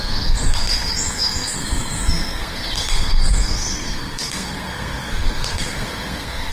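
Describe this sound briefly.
Battery-powered handheld milk frother (Perfin PFKG03) running in the air with its spring whisk spinning, a steady thin motor whine. Birds chirp in the background throughout, with a few sharp clicks.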